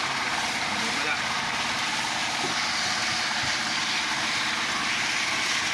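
Water splashing and churning steadily at the surface beside a boat, over the low, steady hum of the boat's engine running.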